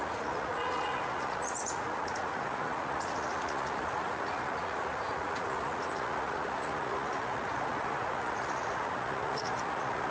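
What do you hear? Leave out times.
A steady background rumble runs throughout. Small birds at a seed feeder give short, high chips now and then over it.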